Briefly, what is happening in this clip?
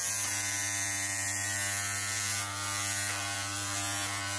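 Corded electric hair clippers buzzing steadily as they cut short hair, the sound swelling and dipping as the blades move over the head, with a few brief clicks.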